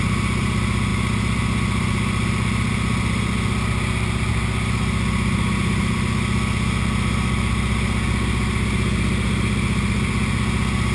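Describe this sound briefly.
Light floatplane's piston engine and propeller droning steadily, heard from inside the cockpit, with no change in pitch or loudness.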